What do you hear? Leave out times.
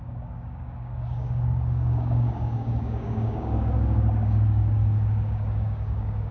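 A motor vehicle passing.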